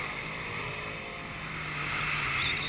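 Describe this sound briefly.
Jet ski engine running under way across choppy water, its sound swelling and easing several times as the throttle opens and closes, with a steady hiss of water spray and wind over the microphone.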